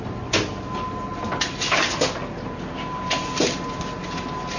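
A foil-lined metal cookie sheet being handled and slid into an oven, with the oven door opened: about half a dozen short clicks and clanks of metal spread over a few seconds.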